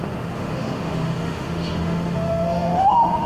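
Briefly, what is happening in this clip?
A Bangkok-bred zebra dove (perkutut bangkok) singing.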